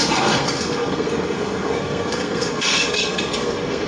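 Hands scooping oiled, steamed vermicelli from a ceramic dish into a metal couscoussier steamer basket: soft rustling near the start and a brighter rustle just after two and a half seconds in.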